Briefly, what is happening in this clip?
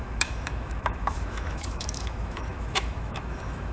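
A handful of light, sharp clicks and taps from a screwdriver and a small carburetor float-bowl drain screw being handled, over a steady low hum.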